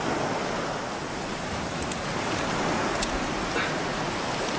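Surf washing on the shore, a steady rush of sea noise, with a few faint clicks.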